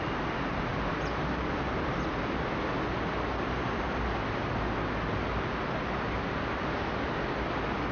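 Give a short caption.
Steady city traffic noise with faint high chirps now and then.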